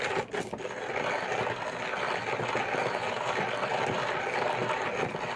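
Porlex Mini stainless steel hand coffee grinder being cranked steadily, its ceramic conical burrs crushing whole coffee beans in a continuous crackling grind, with a brief break about half a second in.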